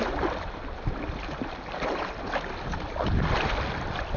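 Wind buffeting the microphone over irregular water splashing around a kayak on choppy water.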